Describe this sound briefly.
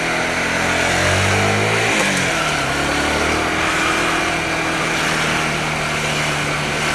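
Motorcycle engine pulling away and accelerating.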